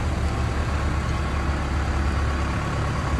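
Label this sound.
backhoe engine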